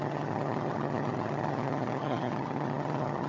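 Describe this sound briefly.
Single-engine light aircraft's engine and propeller running steadily in flight, heard inside the cockpit as a constant drone with an even hum.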